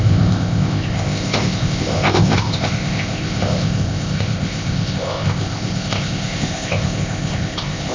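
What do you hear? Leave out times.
Chopped vegetables sizzling in hot oil in a pot while a spoon stirs and scrapes them, with short ticks of the spoon against the pot.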